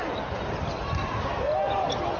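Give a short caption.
Live basketball court sound in a near-empty arena: a basketball being dribbled on the hardwood floor, with a few short calls from players and benches echoing in the hall.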